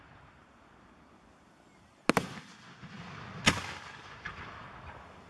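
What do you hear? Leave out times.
Aerial fireworks shells bursting.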